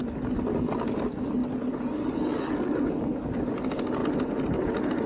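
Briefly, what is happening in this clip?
Wind buffeting an action camera's microphone over the rumble of an e-mountain bike's tyres on a dirt trail, with scattered rattles and clatters from the bike.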